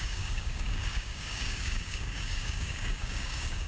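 Wind buffeting the microphone and water rushing and spraying along the hull of a foiling rigid inflatable boat at speed, with a faint steady whine from its outboard motor.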